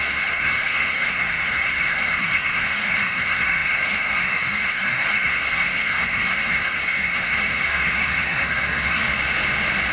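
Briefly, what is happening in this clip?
Turbine engine of a CARF Viper model jet running steadily in flight, a constant whine over rushing air, heard from a camera on the fuselage belly near the tail.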